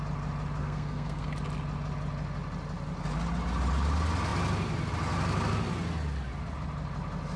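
A 1989 GM truck's Detroit diesel engine idling, then revved up about halfway through and held for a few seconds before dropping back to idle. The rev is to excite a newly rebuilt alternator (new brushes and diode trio) into charging.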